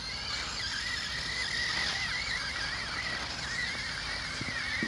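Electric drive motor of a Spin Master All-Terrain Batmobile RC truck whining steadily, its pitch wavering up and down as the throttle changes, while the wheels slip on a patch of ice.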